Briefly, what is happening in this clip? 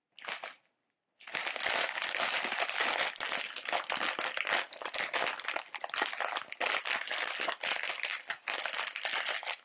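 Dense, irregular crumpling and crinkling noise, like material being scrunched.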